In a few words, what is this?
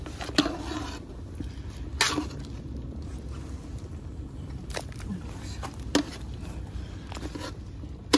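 spoon on pot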